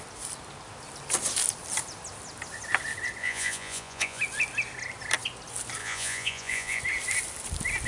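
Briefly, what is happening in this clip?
Birds chirping in short repeated trills over a faint steady low hum, with a few sharp knocks and clicks as the metal legs of a folding table are unfolded and the table is set upright.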